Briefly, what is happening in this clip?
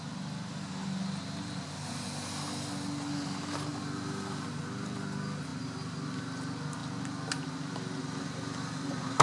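Steady low machine hum.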